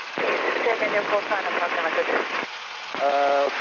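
Speech over an aircraft headset's intercom and radio, thin and tinny. A held "uh" comes near the end.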